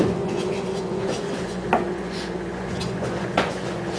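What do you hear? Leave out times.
Brush and yardstick handling as stripes are painted on a sign panel: light scratchy strokes and a few sharp knocks and taps, over a steady low hum.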